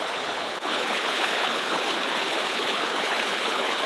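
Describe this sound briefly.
Shallow river running over stones, a steady rush of water.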